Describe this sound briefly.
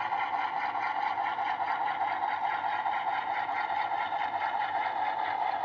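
Diesel engine sound from an HO-scale model locomotive's DCC sound decoder, played through its small onboard speaker. It runs steadily with an even, throbbing beat as the locomotive rolls along at low speed.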